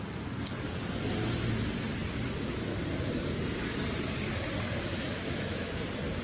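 Steady outdoor background noise: an even low rumble with a faint, steady high-pitched tone above it, and no distinct calls or knocks.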